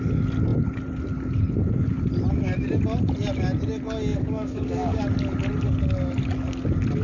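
Wind rumbling on the microphone over sea water washing against the rocks of a breakwater, with a steady low hum underneath and faint talk in the background.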